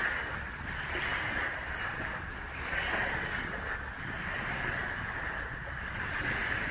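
Small wind-driven waves breaking and washing onto a sandy riverbank, a continuous hiss of water that swells and eases every second or so.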